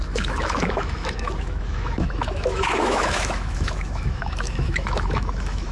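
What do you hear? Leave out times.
Kayak paddle strokes.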